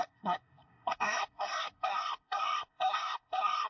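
A hunter's goose call blown in a steady rhythm: quick short clucks about three a second at first, then, after a brief pause, longer drawn-out honks about two a second.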